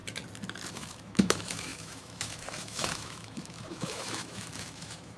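Clear plastic shrink wrap crinkling and tearing as it is peeled off a cardboard box, with one sharper snap about a second in.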